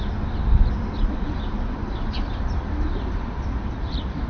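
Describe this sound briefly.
Steady low rumble of distant heavy machinery.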